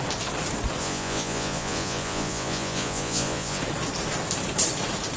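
Steady rain: an even hiss of falling rain with single drops standing out here and there.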